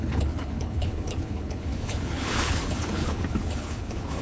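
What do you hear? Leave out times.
Cabin sound of a Jaguar I-Pace electric car driving slowly on wet pavement: a steady low road and tyre rumble, with scattered light clicks and taps.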